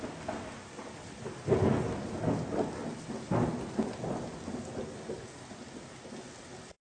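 Thunderstorm: rolling thunder over steady rain, with sharp swells of thunder about two seconds in and again about three and a half seconds in. The sound cuts off abruptly near the end.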